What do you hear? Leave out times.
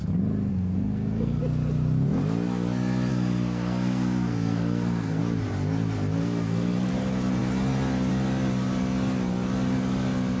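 Stock Can-Am Maverick side-by-side's engine heard from on board while driving hard on a dirt track, the revs climbing and falling again and again as it accelerates and lets off.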